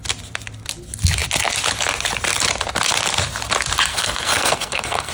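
A wax-paper trading-card pack being torn open and crinkled by hand. The crackling starts about a second in and carries on busily as the wrapper is pulled apart.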